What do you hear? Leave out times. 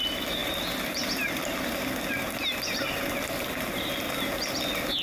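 Paintbrush bristles dabbing and scraping through thick acrylic paint on a palette and across a stretched canvas: soft, irregular scratchy strokes with small ticks.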